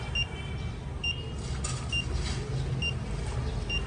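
Fingertip pulse oximeter (A2 type) beeping with the pulse it detects: five short, high-pitched beeps, evenly spaced a little under a second apart.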